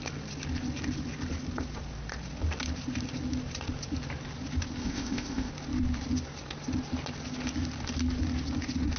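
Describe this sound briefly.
Fingers crumbling and crushing pressed powder blocks into a tub of loose powder: a run of small crunches and crackles.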